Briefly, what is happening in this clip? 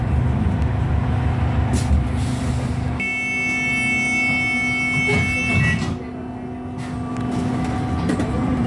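Volvo B5LH diesel-electric hybrid bus driveline heard from inside the lower deck on the move.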